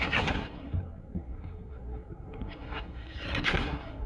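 Steel wool being pulled apart by gloved hands: a scratchy, crackly rustle in two short bursts, one at the start and one shortly before the end.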